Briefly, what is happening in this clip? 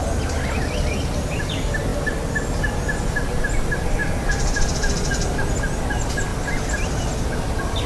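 Wild birds calling.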